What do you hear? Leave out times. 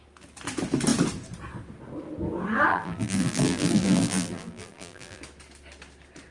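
A corgi running and scrabbling about on a vinyl kitchen floor.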